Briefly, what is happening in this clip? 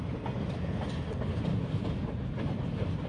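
Empty stake-sided flatcars of a freight train rolling past at a grade crossing: a steady rumble with the wheels clacking over the rail joints.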